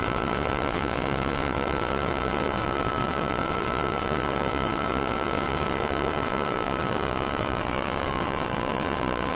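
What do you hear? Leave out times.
Onboard sound of a radio-controlled model aeroplane in flight: a loud, steady rush of air over the camera microphone.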